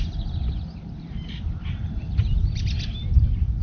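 Wind rumbling on the microphone, with a few faint, short bird calls.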